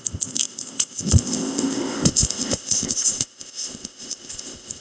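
Stylus tapping and scratching on a tablet while writing by hand: a run of sharp, irregular clicks that stops about three and a half seconds in, followed by only faint ticks.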